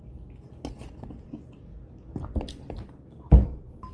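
Close-up eating sounds: chewing and mouth clicks over spoonfuls of creamy chicken soup, with a few light clicks and one louder knock about three-quarters of the way through.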